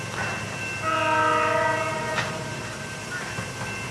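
Freight locomotive's air horn sounding one chord blast of about a second and a half, starting about a second in, over the low rumble of the approaching train. It is the warning blown for a road grade crossing.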